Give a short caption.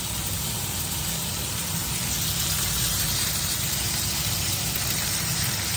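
Tomatoes, shallots, garlic and dry chilies frying in oil in a kadai, a steady sizzle over a low rumble.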